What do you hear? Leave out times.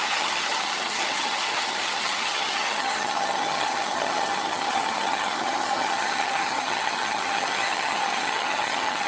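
Handheld gas torch burning with a steady, loud hiss as its flame heats a brass pipe union for silver soldering.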